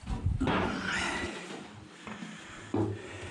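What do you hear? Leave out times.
Handling clatter.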